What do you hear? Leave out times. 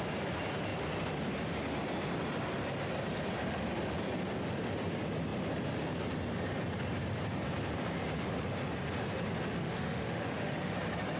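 Freight train of gondola cars rolling past close by: a steady, loud rumble and clatter of steel wheels on the rails that holds unbroken throughout.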